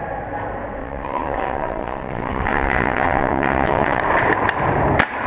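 Paintball markers firing in an underground cave: a run of sharp cracks in the second half, over a steady rough noise that grows louder about halfway in.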